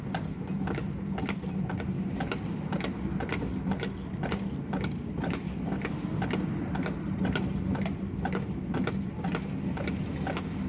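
Horse-drawn tram car rolling along its rails behind a walking horse: a steady rumble from the steel wheels, with a constant irregular clatter of clicks and knocks from the car and the hooves.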